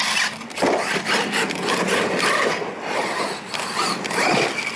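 Radio-controlled monster truck driving on loose dirt: its drivetrain whines up and down in pitch over a gritty scrabble of tires on dirt. Sharp knocks about half a second in and twice near the end, as the truck comes down on its wheels and bounces.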